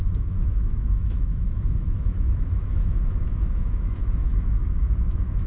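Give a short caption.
Steady low rumble of engine and tyre noise inside a Suzuki car's cabin while it is driven along a hill road.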